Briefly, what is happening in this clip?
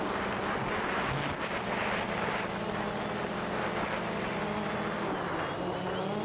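Multirotor drone's electric motors and propellers buzzing up close, heard from the camera mounted on the drone, the pitch wavering up and down as the motors speed up and slow. Wind noise on the microphone throughout.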